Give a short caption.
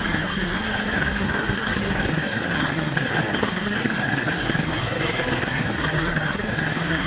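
Helicopter running steadily: dense rotor and engine noise with a steady high turbine whine.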